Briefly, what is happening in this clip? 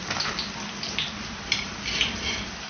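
Hot oil sizzling in a wok as breaded chicken drumsticks deep-fry and are lifted out with a wire strainer.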